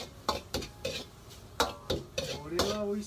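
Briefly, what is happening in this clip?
Food stir-frying in a hot frying pan: oil sizzling under quick, repeated knocks and scrapes of a metal utensil against the pan.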